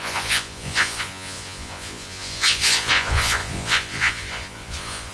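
Pages of a glossy magazine being turned and handled: two short spells of paper rustling and flicking, one just after the start and one about two and a half seconds in.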